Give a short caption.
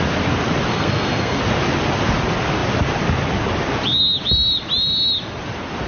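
Rushing whitewater of a river rapid, a steady roar of water with wind buffeting the microphone.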